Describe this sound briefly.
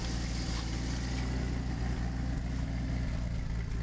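Ford 300 (4.9 L) inline-six in a 1986 F150, running through a straight-pipe exhaust with open headers.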